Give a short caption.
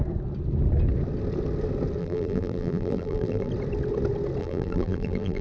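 Ride noise from a camera mounted on a bicycle rolling along a paved bike path: a loud low rumble of wind buffeting the microphone and tyre roar, with a steady hum and scattered light ticks.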